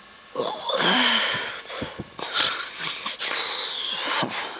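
A person breathing hard and wheezing close to the microphone, in irregular breathy bursts, with a brief low vocal sound about a second in.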